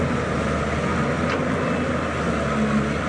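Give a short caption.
Diesel engine of a Caterpillar tracked hydraulic excavator running steadily under working load, a constant low drone.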